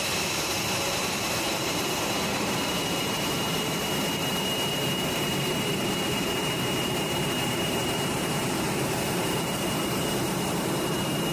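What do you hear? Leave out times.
Fighter jet engines running loudly with a steady high whine.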